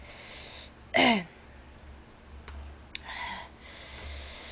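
A woman's breathing close to the microphone: hissing exhales, a brief hum falling in pitch about a second in, a faint click just after three seconds, then another long exhale.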